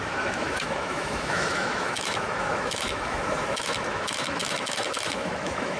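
Steady rush of a shallow stream's flowing water. About a third of the way in, a run of short sharp clicks starts, several in quick succession before it stops.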